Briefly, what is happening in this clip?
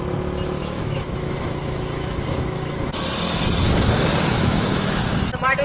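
Several motorcycles running at low speed.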